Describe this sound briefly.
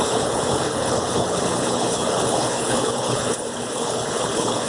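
Steady hum and watery rush of aquarium air pumps and bubbling air-lift filters.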